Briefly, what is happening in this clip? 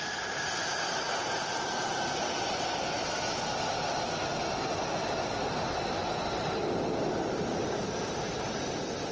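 Fighter jet engines running at taxi power: a loud, steady turbine roar with high whistling tones.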